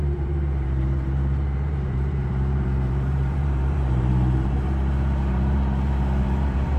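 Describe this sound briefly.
Heavy construction-machine engine running steadily, its pitch dipping briefly a few times as if loaded.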